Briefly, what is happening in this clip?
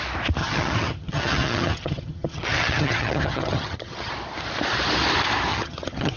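Handling noise from a small die-cast toy van and the phone filming it on a fabric couch. Scattered light clicks come first.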